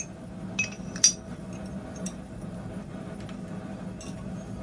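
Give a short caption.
Hand hammer blows on red-hot steel at the anvil.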